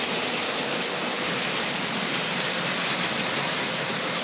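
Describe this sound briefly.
Steady hiss with scattered faint clicks from LEGO trains running on plastic track.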